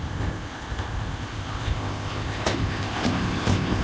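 Electric passenger locomotive hauling double-deck coaches rolling past at the platform, a steady rumble growing louder as it comes alongside, with a few sharp clicks in the second half.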